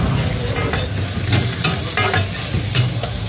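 Diced onion, tomato and green chilli frying in butter in a metal frying pan over a gas flame, sizzling steadily, with a metal spatula scraping and clinking against the pan several times, mostly in the second half.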